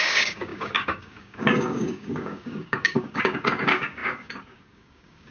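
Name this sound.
metal parts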